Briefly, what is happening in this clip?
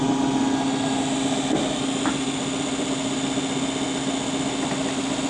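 Early-style rotating-armature AC generator running as a DC motor off a small power supply, spinning steadily with an even hum.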